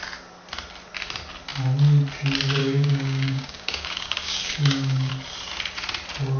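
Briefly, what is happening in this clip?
Typing on a computer keyboard: irregular runs of key clicks as a line of text is entered.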